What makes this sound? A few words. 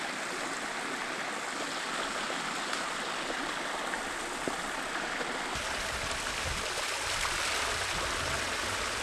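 stream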